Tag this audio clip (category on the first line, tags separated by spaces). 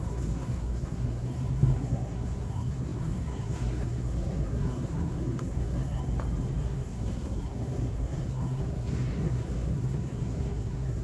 Soundscapes > Indoors
ambience counter groceries grocery-store Phone-recording shopping-cart